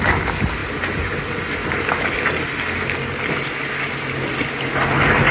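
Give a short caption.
Jeep Wrangler Unlimited engine running at low revs as it crawls over rock ledges.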